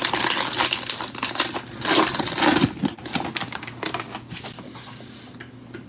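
Foil wrapper of a Prizm basketball card pack crinkling and tearing as it is ripped open, loudest about one and a half to two and a half seconds in. After that come fainter rustles and light ticks as the cards are handled.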